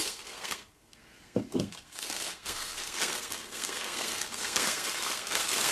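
Parcel packaging crinkling and rustling as it is torn open and handled, in short bursts at first, then almost continuously from about one and a half seconds in.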